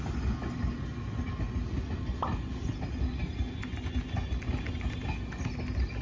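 Passenger train running on the track: a steady low rumble with scattered small clicks, and a brief squeal about two seconds in.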